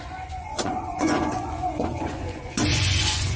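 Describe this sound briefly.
Metal spatula scraping and knocking against a metal wok as the last of the stir-fried water spinach is scraped out, with a light sizzle from the hot pan.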